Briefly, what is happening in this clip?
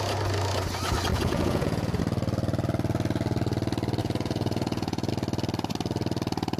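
12-horsepower riding lawn mower engine, exhausting through an old truck air horn, started.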